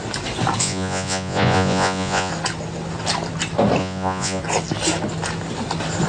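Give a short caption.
Close-up eating sounds: a stream of short chewing, biting and mouth noises.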